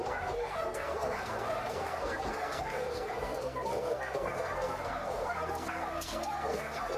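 Many dogs in shelter kennels barking at once, a continuous overlapping din of calls with no break.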